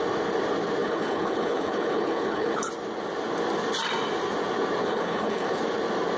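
Rear brake and hub parts of a 4th-gen Camaro being handled at the axle end: a light click a little under two and a half seconds in and a sharper knock about three and a half seconds in, over a steady background hum.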